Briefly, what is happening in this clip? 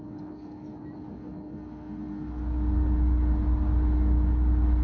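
The ferry Itsukushima's machinery humming steadily on its car deck.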